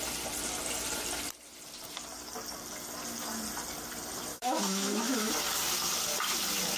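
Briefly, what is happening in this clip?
Fish frying in hot oil in an electric deep fryer, a steady hissing sizzle.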